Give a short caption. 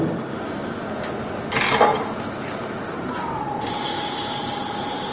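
Wood rubbing and rasping against a tool or abrasive on a spinning wood lathe, in uneven passes.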